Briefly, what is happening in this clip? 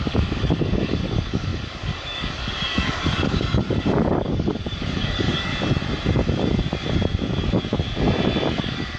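Boeing 727-200's three Pratt & Whitney JT8D low-bypass turbofans running as it taxis.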